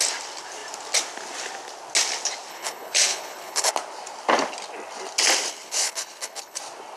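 Machete chopping into brush and branches: about eight sharp strikes, roughly one a second, the hardest a little under three seconds in.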